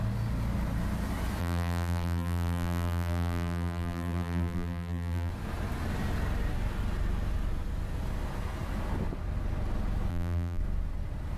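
Tuk-tuk (auto-rickshaw) engine running as it drives, heard from inside its open-sided cabin along with road and wind noise. The engine note shifts about halfway through.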